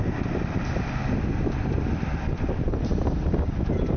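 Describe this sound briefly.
Strong wind rushing and buffeting the microphone in a sandstorm, a constant loud low rumble, with vehicle engine noise from a garbage truck and traffic underneath it.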